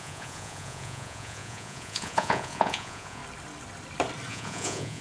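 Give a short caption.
Hot oil sizzling steadily as golden-brown, batter-coated suyyam balls are deep-fried and lifted out with a metal slotted skimmer. There are a few sharp clinks of the skimmer.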